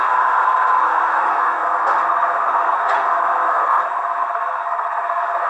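Sound decoder of a Roco HO-scale model of the SBB Beilhack diesel snow blower playing its diesel engine running sound through the model's small loudspeaker, tinny and steady. A few sharp clicks sound over it, the loudest about three and a half seconds in, and the sound dies away near the end.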